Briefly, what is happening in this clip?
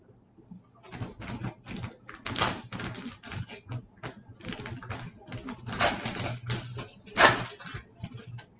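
A foil trading-card pack wrapper crinkling and tearing open in the hands. Two light clicks come first.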